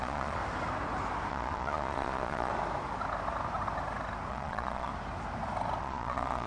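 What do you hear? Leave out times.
Wild turkey toms gobbling.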